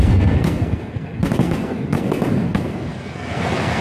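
Aerial firework shells bursting at a fireworks display: about six sharp bangs over the first three seconds, then a spreading hiss near the end as a large glittering burst opens.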